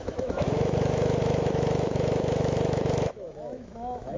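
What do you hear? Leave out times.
An electric gel blaster firing long full-auto bursts, its gearbox running with a steady whine.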